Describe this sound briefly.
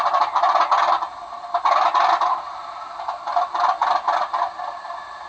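Model train running on the layout's track.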